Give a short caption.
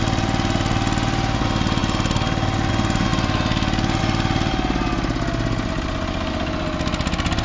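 Walk-behind two-wheel tractor's single-cylinder diesel engine running steadily while the tractor drives along, with a clattering beat and a faint whine that wavers slightly in pitch.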